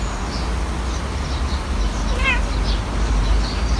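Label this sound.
cat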